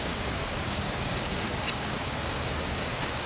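Steady, high-pitched drone of insects in the surrounding vegetation, with a couple of faint clicks about one and a half seconds in and near the end.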